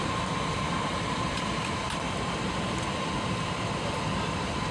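Steady cabin noise of a passenger plane in flight: a constant rush of engine and airflow with a faint steady whine, and a few light clicks, one about two seconds in.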